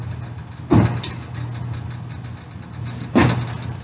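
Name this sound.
kitchen utensil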